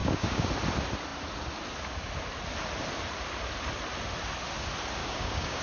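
Sea waves washing onto a sandy beach as a steady hiss, with wind buffeting the microphone that eases about a second in.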